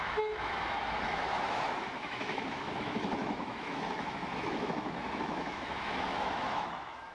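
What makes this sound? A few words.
train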